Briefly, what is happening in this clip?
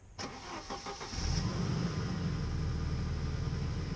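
UAZ Patriot engine being cranked and starting: a quick run of starter chugs.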